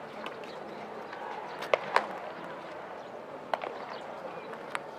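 Sharp, short pops of baseballs smacking into leather catcher's mitts during a game of catch, about six at irregular times, the loudest two close together about two seconds in, over a steady outdoor background.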